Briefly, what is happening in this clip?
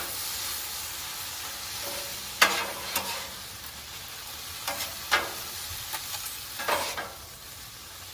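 Metal spatulas scraping and clacking irregularly on the steel top of a Blackstone griddle as food is tossed and mixed, over steady sizzling of the food frying in oil and sauce.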